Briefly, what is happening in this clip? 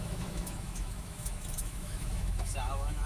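Engine and road noise heard from inside a moving vehicle's cab: a steady low drone.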